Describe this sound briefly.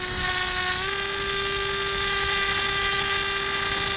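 Hobbyking Breeze 2 model plane's motor and propeller whining steadily, heard from the camera on board over rushing wind.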